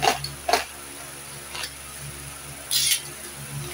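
A small parcel being handled and opened: a few light, sharp clicks and taps, then a brief crinkle of plastic wrapping about three seconds in.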